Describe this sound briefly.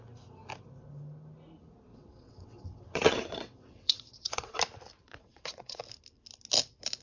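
Velcro on toy plastic fruit and vegetables ripping apart as a plastic toy knife cuts through the pieces on a plastic cutting board. Several spells of short crackly rips and plastic clacks come with quiet gaps between.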